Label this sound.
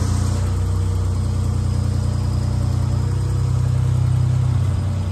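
car engine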